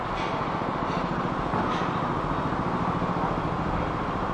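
Steady rumble of a motor vehicle running close by, with one sharp click a little under two seconds in.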